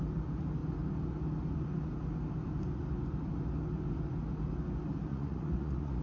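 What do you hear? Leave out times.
Airbus A321 jet engines heard from inside the passenger cabin.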